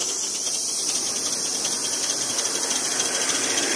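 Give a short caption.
2.5-inch gauge LBSC Ayesha live steam locomotive running, with a steady hiss of steam and a light rattle.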